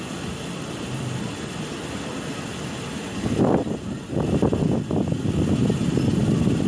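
Steady rumble of a moving vehicle, swelling louder about three and a half seconds in and staying up, with uneven surges.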